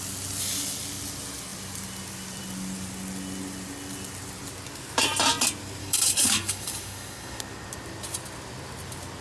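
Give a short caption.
Ribeye and filet steaks sizzling on the charcoal grate of a small Weber kettle grill.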